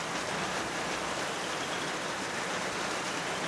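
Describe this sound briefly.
Heavy rain falling in a steady downpour: an even, unbroken hiss that holds at one level throughout.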